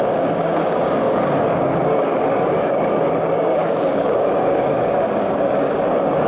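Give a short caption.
Skateboard wheels rolling steadily over smooth concrete on a single push, a continuous even rolling noise with no breaks. The board is running on worn-in, dirty bearings.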